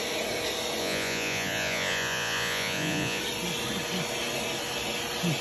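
Vacuum cleaner running steadily, its hose and brush attachment working over a car's dashboard. Its pitch dips and rises again briefly about one and a half seconds in.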